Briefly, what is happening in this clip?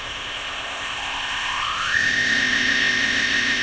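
Used Makita cordless impact driver's motor running free with no load as the variable-speed trigger is squeezed: the whine starts slow and rises gradually in pitch.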